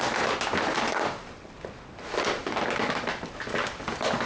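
Plastic tea-bag packaging crinkling and rustling as large bags are handled and shifted on a table, in two spells with a quieter gap in the middle.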